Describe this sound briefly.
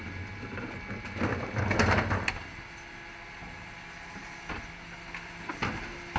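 Refuse truck's Terberg TA-DE bin lift tipping wheelie bins into the hopper: four loud clattering crashes as bins are emptied and knocked against the lift, with a steady hum and the truck's low running underneath between them.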